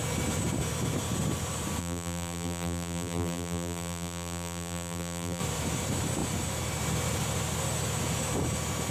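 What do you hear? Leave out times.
Fishing boat's engine running steadily under way, a continuous low drone.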